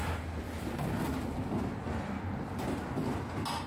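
Footsteps and bumps of people moving about on a boxing ring's canvas floor, with a sharp knock near the end.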